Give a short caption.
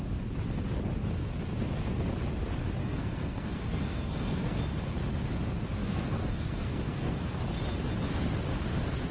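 Steady wind rushing over the microphone of a camera on a moving vehicle, a loud low rumble, with the vehicle's road noise underneath.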